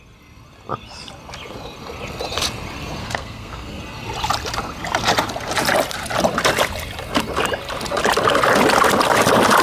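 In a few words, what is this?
water splashing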